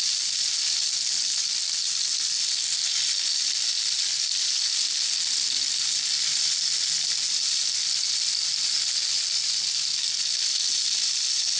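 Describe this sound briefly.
Oil sizzling steadily as halved, spice-stuffed tinda (round gourd) shallow-fry in a frying pan.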